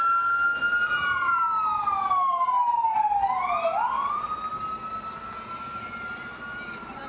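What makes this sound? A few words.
siren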